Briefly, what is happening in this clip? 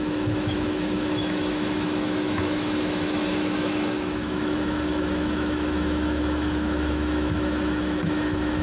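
Steady whirring drone of a small fan or motor with a constant low hum. A few sharp clicks of small tools and parts being handled stand out.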